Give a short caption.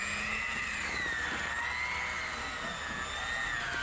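Handheld electric mixer running with its beaters in batter, a steady motor whine that rises and falls in pitch over and over.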